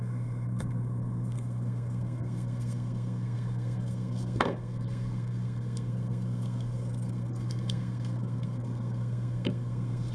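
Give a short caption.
Small metal clicks and clinks from an Abus 34/55 padlock being taken apart by hand, its brass core pulled from the steel body.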